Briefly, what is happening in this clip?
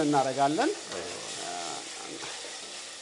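Diced chicken and onions sizzling in a stainless steel pot as a wooden spoon stirs them.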